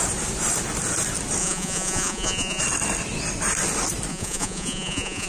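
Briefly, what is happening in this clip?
Ridge gourd being peeled against the blade of a bonti.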